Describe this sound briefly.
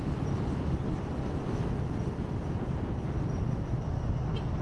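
Motorcycle engine running steadily at cruising speed, with road and wind noise.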